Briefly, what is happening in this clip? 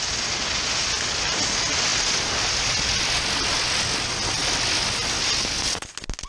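Ground spinner firework hissing steadily as it spins and sprays sparks on the pavement.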